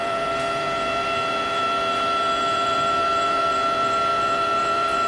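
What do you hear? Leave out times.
Stepper motor of a DIY camera slider, driven by a grbl controller, whining at a steady pitch as it moves the camera carriage along the rails at constant speed.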